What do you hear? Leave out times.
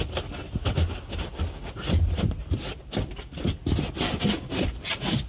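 Foam toolkit tray pieces being pulled out of a car boot around the spare wheel.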